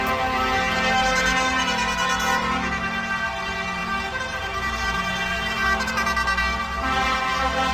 Sound effects > Other
Tractor Horns
Tractors' horns at a farmer's protest in Oxford, UK. One of them plays a tune. A crossing beep is briefly heard at the start of the clip. Recorded on an iPhone 12 Pro.
horn, noise, protest